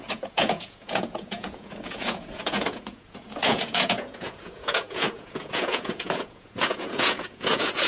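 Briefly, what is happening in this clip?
Thin titanium sheet of a roll-up stove chimney pipe being handled and fitted by hand: a rapid, irregular run of metallic clicks, crinkles and scrapes, broken by short pauses.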